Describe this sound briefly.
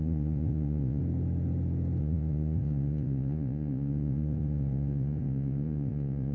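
Ford Ranger pickup driving at steady road speed, heard from inside the cab as a steady low engine and road drone.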